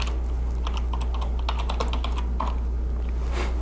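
Typing on a computer keyboard: a run of faint, irregular key clicks, one a little louder about two and a half seconds in, over a steady low electrical hum.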